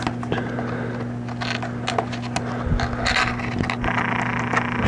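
Cardboard retail packaging being opened by hand, the inner tray slid out of its box: scattered scrapes, rustles and small clicks, with a louder scrape about three seconds in. A faint steady low hum runs underneath.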